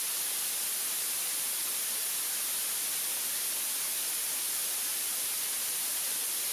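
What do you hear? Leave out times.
A 75-tonne liquid-oxygen/kerosene rocket engine firing steadily on a test stand in a long hot-fire test: a constant loud rushing hiss, heaviest in the treble and thin in the bass, with no change in level.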